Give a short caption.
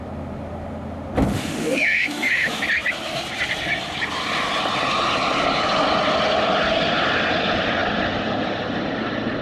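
Rimac Nevera electric hypercar on the drag strip.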